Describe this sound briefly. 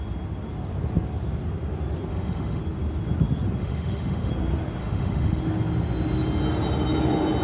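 Jet engines of an Airbus A320-family airliner on approach, passing low with its landing gear down: a steady engine noise that grows louder.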